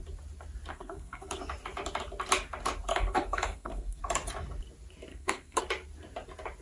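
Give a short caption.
Hand screwdriver driving screws through the feet into the plastic base of a turntable: a string of faint, irregular clicks and ticks from the driver tip and screw.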